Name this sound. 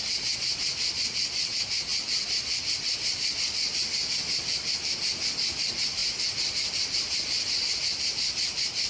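cicada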